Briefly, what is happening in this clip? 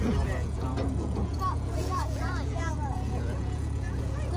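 Hayride on a hay wagon: a steady low rumble of the moving wagon under the chatter of other riders.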